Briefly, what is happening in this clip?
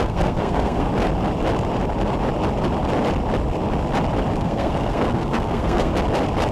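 Wind rushing and buffeting on a motorcycle camera's microphone at road speed, with the motorcycle's engine running steadily underneath.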